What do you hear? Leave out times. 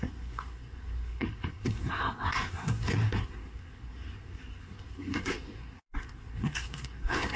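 Lemon halves being pressed and twisted by hand on a plastic citrus reamer, with irregular knocks, clatter and scraping of the plastic juicer and lemons.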